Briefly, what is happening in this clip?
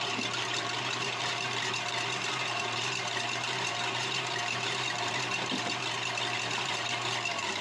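KitchenAid tilt-head stand mixer running steadily.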